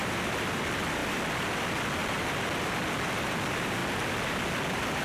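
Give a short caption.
Steady rush of airflow over a microphone mounted outside a light aircraft cruising at about 165 knots. It is an even, unbroken hiss, with no engine or propeller note standing out.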